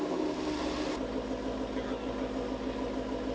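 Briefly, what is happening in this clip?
Ford Mustang GT's 5.0 L V8 running through a Corsa Extreme cat-back exhaust, idling and revved a few times.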